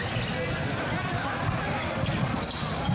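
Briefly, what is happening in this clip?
Live sound of a basketball game in a gym: the ball bouncing on the hardwood court among players' and spectators' indistinct voices, echoing in a large hall.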